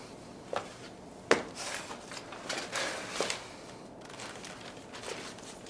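Chalk scratching and tapping on a blackboard in short, quiet strokes, with a sharp knock near the end.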